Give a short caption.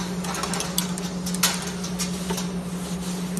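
Wire harness taping machine standing between wrapping cycles, its rotating tape head stopped: a steady low hum, with scattered light clicks and taps as a cable bundle is handled in the machine's jaws.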